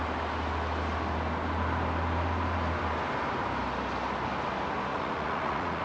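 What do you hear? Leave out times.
Distant road traffic: a steady rumble and hiss of vehicles.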